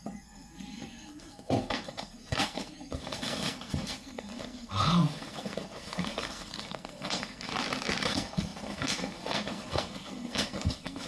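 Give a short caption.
Packing tape and a plastic shipping-label sleeve being picked at and peeled off a cardboard box: irregular crinkling, scratching and tearing with scattered sharp clicks.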